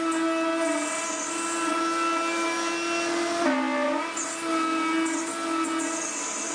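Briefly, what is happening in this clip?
CNC milling spindle whining at a steady pitch while an end mill cuts into a 10 mm aluminium plate.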